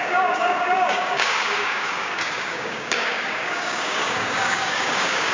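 Ice hockey in play: players shouting to each other early on, then a series of sharp clacks of sticks on the puck, the loudest about two and a half seconds in, over a steady hiss.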